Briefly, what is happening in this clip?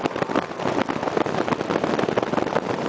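Loud, crackling road and wind noise from a vehicle moving along a street.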